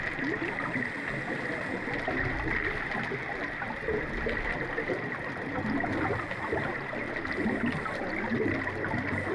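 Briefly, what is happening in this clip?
Mountain creek water rushing and gurgling over rocks, a steady wash with a thin, steady high tone running underneath.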